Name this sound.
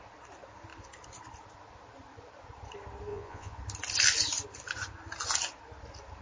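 chewing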